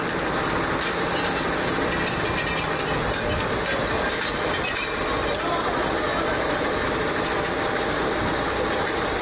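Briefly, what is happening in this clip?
Fire truck engine running steadily, powering the aerial ladder.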